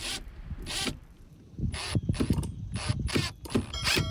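Cordless impact driver driving a screw through a webbing strap into a boat hatch door, run in a series of short bursts of rapid hammering.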